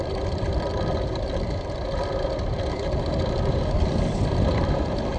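Wind buffeting the microphone of a handlebar-mounted GoPro on a moving bicycle, a loud uneven low rumble, mixed with road noise from the ride.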